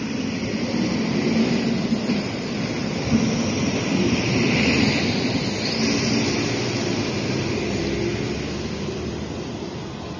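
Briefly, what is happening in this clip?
A motor vehicle driving past in street traffic.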